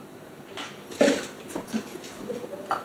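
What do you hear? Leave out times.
A few short throaty vocal sounds and breaths from a person, separate and brief.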